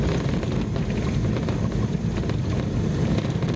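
Steady rumble of a moving road vehicle, engine and road noise with some wind, while travelling along a road.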